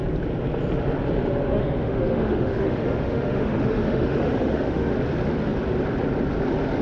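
Steady rushing of wind on the microphone and water along the hull of a sailing yacht under way.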